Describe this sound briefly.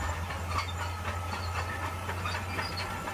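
Heavy diesel earthmoving machinery running: a steady low engine hum with scattered light clicks and rattles.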